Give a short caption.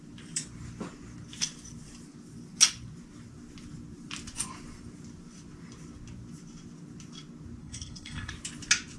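Scattered light metallic clicks and taps as a hand pop-rivet tool is handled and its head changed.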